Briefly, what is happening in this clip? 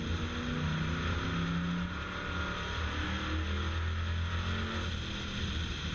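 Bomber-class stock car engine at racing speed, heard from a camera on the car.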